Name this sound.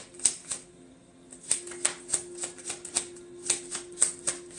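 playing cards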